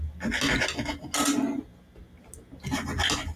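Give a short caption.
Table knife sawing through a soft baked bun, the blade scraping on the ceramic plate beneath, in several short strokes.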